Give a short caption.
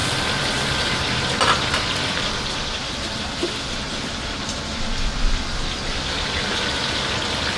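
Gas wok burner and sizzling food in a wok make a steady background.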